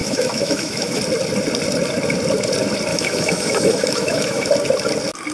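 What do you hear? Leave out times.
Underwater ambience picked up by a diver's camera.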